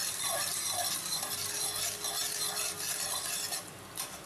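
Wire whisk stirring jaggery and sugar into water in a metal saucepan to dissolve them: a continuous swishing and scratching, with two sharp clicks against the pan near the end.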